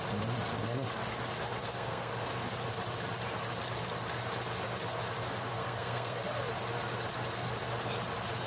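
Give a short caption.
A small brush scrubbing a circuit board in rapid short strokes, pausing briefly a few times.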